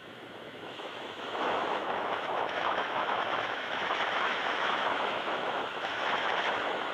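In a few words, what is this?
car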